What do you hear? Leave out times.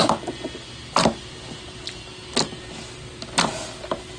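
Fingers pressing and kneading slime on a wooden tabletop, giving about eight sharp, irregularly spaced clicks and pops.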